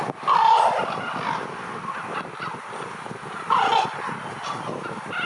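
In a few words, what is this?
raven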